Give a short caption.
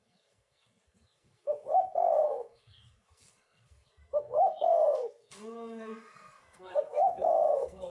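Spotted dove cooing.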